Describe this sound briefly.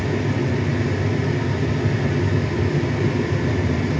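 Steel cleaver knocking on a wooden chopping board as a carrot is sliced into strips.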